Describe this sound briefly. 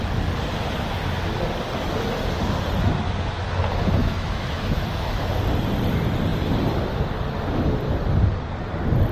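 Wind buffeting the microphone of a camera on a moving bicycle, over a steady low rumble.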